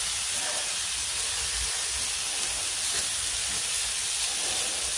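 Smashed ground tri-tip burger patties sizzling on the hot steel of a Blackstone flat-top griddle: a faint, steady hiss.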